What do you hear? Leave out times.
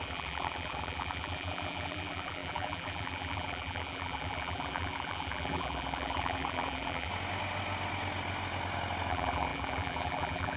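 Massey Ferguson 385 tractor's four-cylinder diesel engine running steadily under load while pulling a tined cultivator through the soil, growing louder as it comes closer.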